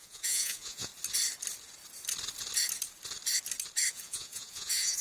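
A jack being pumped to lift the rear suspension knuckle, a short rasping sound with each stroke at about two strokes a second, with a few sharp clicks.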